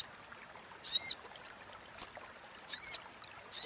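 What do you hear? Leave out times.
Olive-backed sunbird (sogok ontong) giving its rapid, high-pitched chattering 'crecetan' call: fast runs of sharp chirps.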